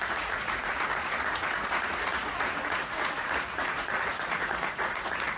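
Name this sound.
applause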